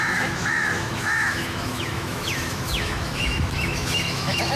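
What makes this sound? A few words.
bird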